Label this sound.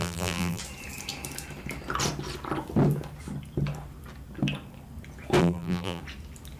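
soda drinking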